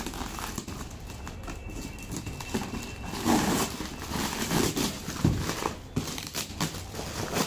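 Brown plastic packing wrap and tape crinkling and tearing as it is pulled off a cardboard box, in an uneven run of crackles and rips, loudest a few seconds in.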